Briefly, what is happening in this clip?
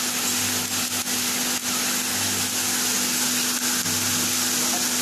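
Coffee roaster running, with its cooling tray's stirring arms sweeping freshly roasted beans around the perforated tray.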